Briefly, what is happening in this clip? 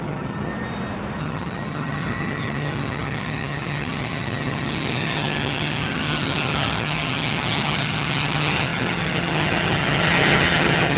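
Four-engine Airbus A340 jetliner with CFM56 turbofans landing.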